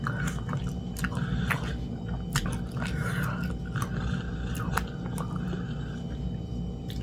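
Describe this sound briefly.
Close-miked chewing of fufu and meat with soup: irregular small mouth clicks and chewing noises.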